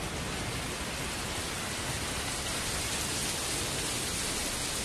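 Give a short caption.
A steady, even rushing noise like heavy rain, swelling slightly in level.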